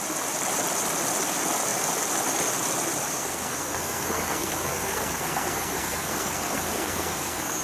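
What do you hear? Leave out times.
A small mountain stream running over rocks and little cascades, a steady rush of water.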